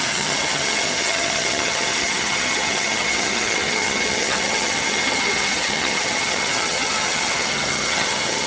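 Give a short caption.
ILIFE V5S robot vacuum running steadily: an even hiss with a faint high whine, broken by a few sharp clicks and knocks.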